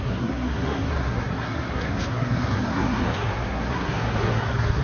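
Steady low rumble of road traffic at a level crossing, with a faint low hum that comes and goes.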